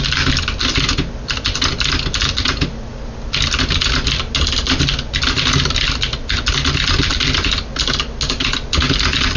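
Computer keyboard being typed on in quick runs of keystrokes, with a short pause about three seconds in.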